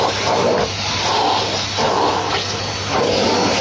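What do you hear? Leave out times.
Numatic Hetty cylinder vacuum cleaner running, its crevice tool sucking along carpeted stair treads. The suction noise rises and falls as the nozzle is pushed into and drawn along the carpet, over a steady motor hum.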